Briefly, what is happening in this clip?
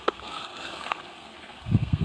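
Steady rush of stream water with a single sharp tap of a kitchen knife on a wooden cutting board as green chillies are slit lengthwise.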